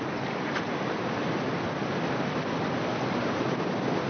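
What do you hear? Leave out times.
Steady rushing of river water, an even wash of noise that grows slowly louder.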